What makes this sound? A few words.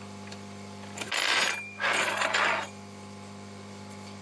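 handling noise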